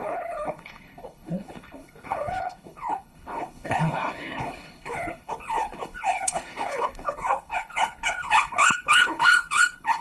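16-day-old boxer puppies crying in short, high-pitched whines and squeaks, coming thick and fast in the last few seconds.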